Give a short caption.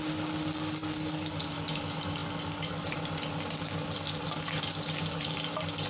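Butter melting and sizzling in a hot stainless-steel wok, pushed around with a wooden spatula.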